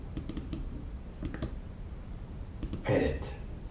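Computer mouse clicking: several sharp clicks, mostly in quick pairs like double-clicks, during the first three seconds.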